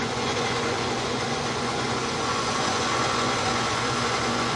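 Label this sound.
drill motor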